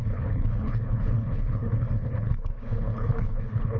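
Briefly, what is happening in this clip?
Steady low rumble of wind buffeting a moving camera's microphone while riding along a paved path, with tyre noise and a faint hum underneath.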